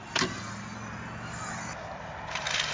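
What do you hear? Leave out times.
A car's rear hatch being opened.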